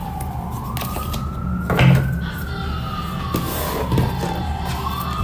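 A siren wailing, its pitch slowly rising and falling in one long sweep after another, with a sharp click about two seconds in.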